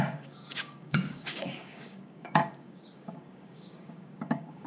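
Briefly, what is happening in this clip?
A steel four-way cross wheel brace clinking and knocking against the alloy wheel's nuts as it is fitted and turned to loosen them. There are irregular sharp metallic clicks and knocks.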